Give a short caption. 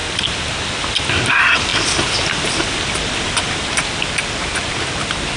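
Close-up chewing and biting of food: scattered sharp clicks and short crunchy bursts.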